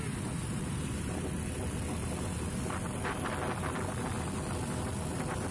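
Steady low rumble of wind buffeting the microphone on a moving motor scooter, mixed with the scooter's engine and tyre noise on the road.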